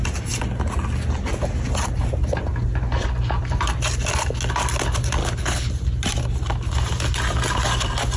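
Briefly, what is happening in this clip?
Small dog tearing and chewing a cardboard toilet-paper roll to get at the treat tucked inside: scattered soft crinkling, tearing and crunching clicks.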